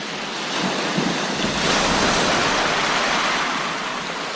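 Sea waves breaking and washing up the beach: a rush of surf that swells about a second in, then slowly eases off.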